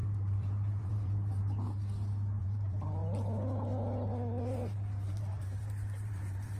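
A hen gives one drawn-out, wavering call about two and a half seconds in that lasts nearly two seconds, with a short faint sound a second before it. A steady low hum runs underneath throughout.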